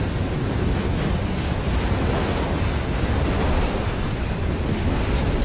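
Freight train of autorack cars rolling past close by: a steady, even rolling noise of steel wheels on rail, with no horn or engine note.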